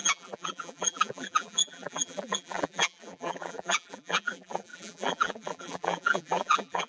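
Bow drill in use: a willow spindle squeaking and grinding in its hearth-board socket with each stroke of the bow, a steady rhythm of about two squeaky strokes a second.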